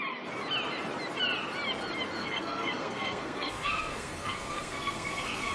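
A flock of birds calling, many short overlapping cries one after another, over a steady rush of river water.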